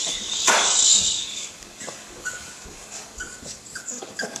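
Puggle puppies whimpering in short, high squeaks while they play, with a louder noisy burst about a second in.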